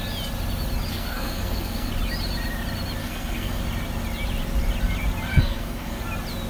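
Birds chirping and calling at dawn in short, scattered calls, over a steady low rumble.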